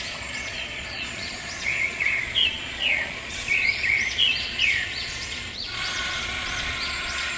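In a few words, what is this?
bird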